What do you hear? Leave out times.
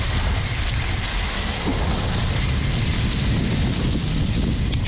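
Wind buffeting the microphone of a camera riding on a moving bicycle, over the rumble and rattle of its tyres on gravel and a leaf-covered dirt trail.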